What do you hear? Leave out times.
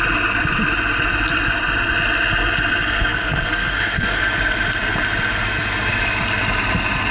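Water gurgling and sloshing.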